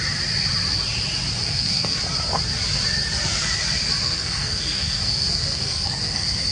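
Steady high-pitched insect drone over a low rumble of background noise, with a few faint short chirps and ticks.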